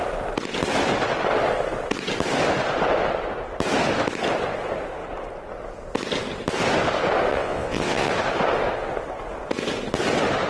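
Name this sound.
firework battery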